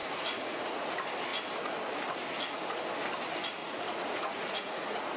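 High-speed paper cup forming machine (ZSBJ-100) running: a loud, steady mechanical clatter with a sharp clack about twice a second as it cycles.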